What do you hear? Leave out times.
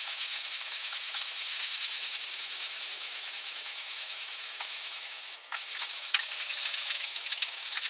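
Hand sanding of cured metal glaze finishing putty on a steel car quarter panel with a sanding block and 150-grit sandpaper: a steady, hissy scratching in strokes, with brief pauses.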